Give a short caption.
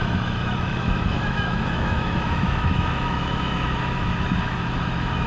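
Off-road ATV engine running steadily while riding over sand and gravel.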